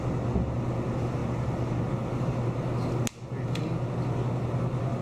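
Steady hum of room ventilation, with a sharp click a little over three seconds in and a brief dip in the noise just after it.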